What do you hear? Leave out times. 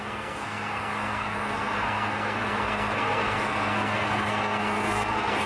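Diesel locomotive hauling a train of passenger coaches, its engine hum and the rail noise growing steadily louder.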